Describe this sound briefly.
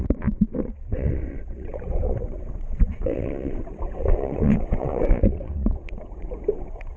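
Muffled underwater sound picked up by a camera held under the sea: water swishing and gurgling around the housing as the swimmer moves, with a few sharp clicks.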